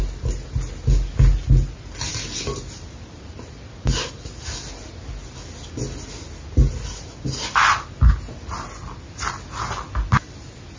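Soft, sticky bread dough being worked: a silicone spatula pushes it around a glass bowl in a quick series of low thumps, then hands knead and press it, with sticky squelching and a few single thuds.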